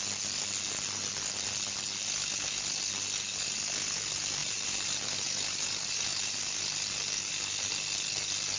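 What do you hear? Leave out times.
Multi-gap spark gap fed by a 230 V / 9 kV, 50 mA neon sign transformer, firing continuously with a steady, dense crackling buzz over a low mains hum. A 2 nF Leyden jar wired in parallel makes each discharge stronger.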